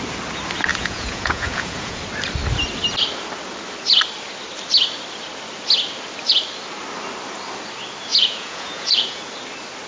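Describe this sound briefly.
Outdoor ambience with birds chirping, short high calls scattered throughout and a few sharp clicks.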